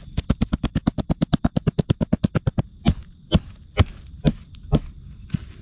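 Meat cleaver pounding raw wild turkey breasts to flatten and tenderise them. A fast run of light blows, about nine a second, lasts a couple of seconds, then come five heavy whacks about half a second apart.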